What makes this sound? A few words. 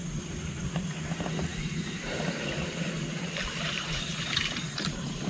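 insects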